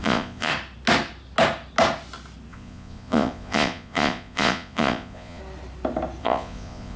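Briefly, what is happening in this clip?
Mallet knocking maple parts of a Windsor rocker into their sockets during a dry assembly: about fifteen sharp wooden knocks in uneven groups.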